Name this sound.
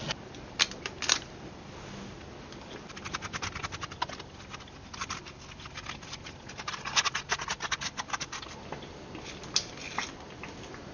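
bread knife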